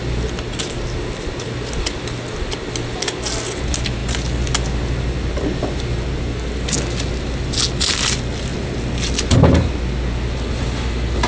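Knife slicing a fillet off a large whole fish on a plastic cutting board: soft wet scraping and crackling cuts over a steady low hum, with a heavier wet thud a little before the end.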